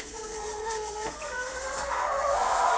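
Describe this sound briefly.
Domestic hens calling with long, drawn-out notes that waver up and down, more than one at a time.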